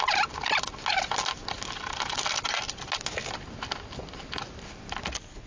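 Handling noise: irregular rustling and crackling with scattered sharp clicks and small knocks, as objects are picked up and moved about by hand.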